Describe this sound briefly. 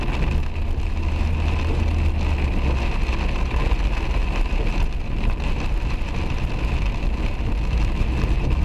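Heavy rain falling on a moving taxi and its tyres hissing through water on the road, heard from inside the car over a low engine hum that shifts a few times with speed.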